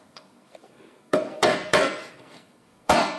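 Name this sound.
hammer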